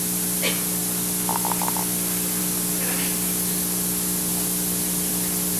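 Steady hiss and electrical hum of an old video recording, with a few faint short sounds from the stage or audience; a quick run of four small pulses comes about one and a half seconds in.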